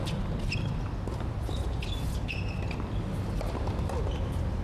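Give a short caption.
Tennis rally on an outdoor hard court.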